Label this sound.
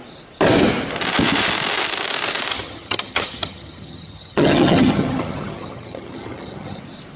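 fireworks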